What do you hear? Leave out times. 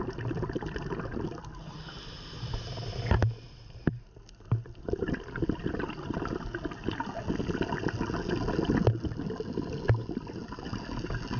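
Underwater sound of a scuba diver's regulator breathing: gurgling, rumbling bursts of exhaled bubbles with a brief hiss of inhalation and a few sharp knocks.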